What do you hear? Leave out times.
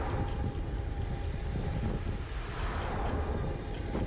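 Steady wind rumble and road noise from riding an e-bike, picked up by the action camera's microphone, with a faint steady whine running through it and a few louder swells of noise.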